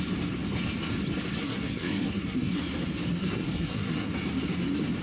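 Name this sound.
train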